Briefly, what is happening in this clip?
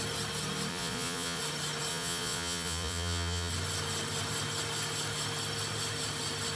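Metal lathe running steadily with a constant hum, turning a Fiat tractor brake drum to resurface it.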